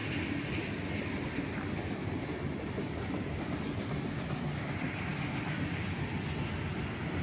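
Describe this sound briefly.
Freight train rolling past close by, a line of open-top and covered hopper cars whose steel wheels run steadily over the rails.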